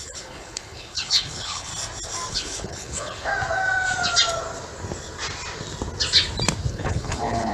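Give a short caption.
Animal calls.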